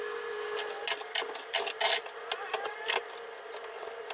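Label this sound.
clamps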